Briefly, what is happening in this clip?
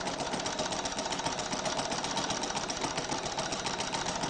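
Prototype Atkinson differential model gas engine, with two pistons working in one cylinder and four strokes per crank turn, running steadily at a fast, even beat. It is fed by a bare venturi carburetor with no throttle plate, so it runs at one fixed speed.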